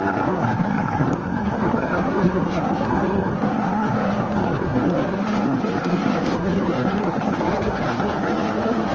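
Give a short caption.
Steady wind and road noise on the microphone of a handlebar-mounted bike camera while riding a bicycle, with a few faint ticks.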